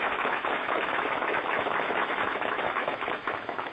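Audience applauding, a dense patter of many hand claps that dies away toward the end.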